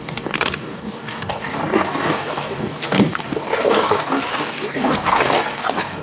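Irregular knocks and scrapes of an Old Town Autopilot 136 fishing kayak's hull and gear being handled and moved at the water's edge, with one louder thump about three seconds in.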